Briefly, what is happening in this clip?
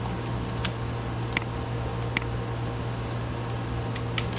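Scattered single clicks of a computer mouse, about ten at irregular intervals, over a steady low hum.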